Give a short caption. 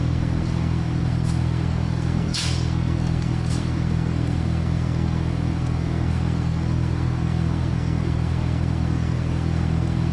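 Steady low machine hum with no change in level.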